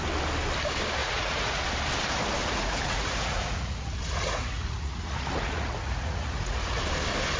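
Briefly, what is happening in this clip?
Small waves lapping and washing onto a sandy beach.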